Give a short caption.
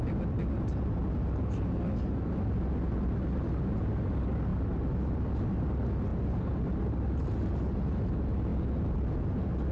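Loud, steady low rumble of road and engine noise inside the cabin of a moving car.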